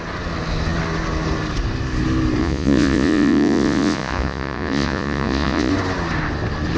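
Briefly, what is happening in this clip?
Yamaha YZ250 two-stroke dirt bike engine being ridden hard, its pitch rising and falling over and over as the throttle is opened and closed through the trail's turns and bumps.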